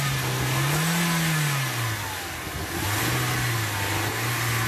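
Toyota Avanza's 1.3-litre VVT-i four-cylinder engine being revved in neutral, heard at the open engine bay. The engine note swells up and down over the first two seconds, then settles to a lower, steadier hum. It runs evenly, which the presenter takes as a sign the engine is still in good shape.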